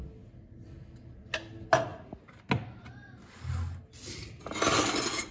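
Kitchen handling noises: a few sharp clicks and knocks, then bursts of rubbing noise close to the microphone as the filming phone is moved.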